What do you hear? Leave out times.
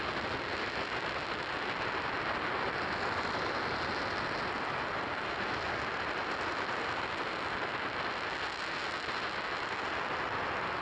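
RS-25 liquid-hydrogen/liquid-oxygen rocket engine firing at full thrust: a steady, dense rushing noise with no breaks, swelling gently now and then.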